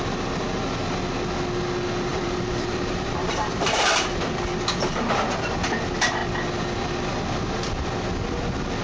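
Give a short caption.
Drilling rig machinery running loudly and steadily while drill pipe is tripped.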